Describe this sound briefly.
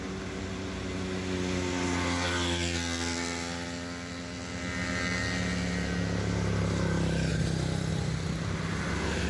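Traffic passing on a narrow road.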